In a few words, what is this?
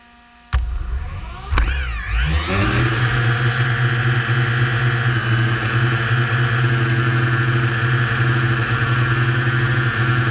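drone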